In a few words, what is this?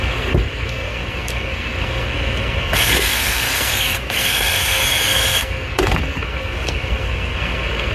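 cordless drill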